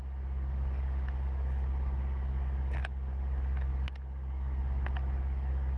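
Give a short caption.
Turbocharged Mazda Miata's four-cylinder engine idling steadily, heard from inside the cabin. Several sharp clicks and knocks sound over it.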